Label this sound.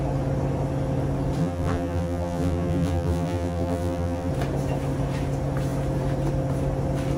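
machine hum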